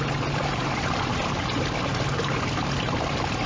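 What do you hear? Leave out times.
Steady rushing noise like running water, even and unbroken, with a faint low hum underneath.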